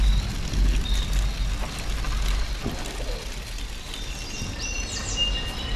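Outdoor nature ambience: a steady low hiss with faint bird chirps and whistles, which come through more clearly near the end.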